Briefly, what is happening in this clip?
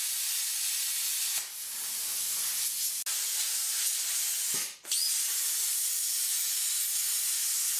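Plasma cutter cutting through a steel leaf spring pad on an axle tube: a loud, steady hiss of the air-plasma arc. It breaks off briefly several times as the torch stops and restarts.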